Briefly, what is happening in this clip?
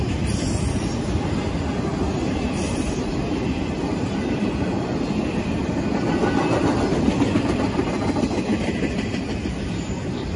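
Intermodal freight train of flatcars and spine cars carrying truck trailers rolling steadily past, a continuous noise of steel wheels on rail.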